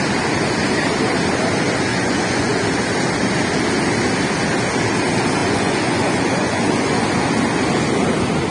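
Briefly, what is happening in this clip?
Water from an overflowing lake rushing and churning through a channel, a steady, unbroken rush of white water.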